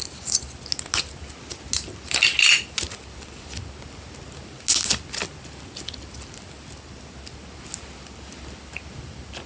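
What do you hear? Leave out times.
A small plastic container handled and opened with a few sharp clicks.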